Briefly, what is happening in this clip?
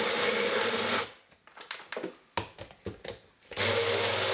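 Magic Bullet personal blender motor running steadily as it purées chopped green plantain with a little water.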